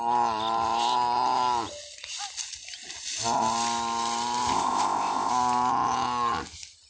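Water buffalo mooing twice, two long, low calls of about two and three seconds. The first call drops in pitch at its end.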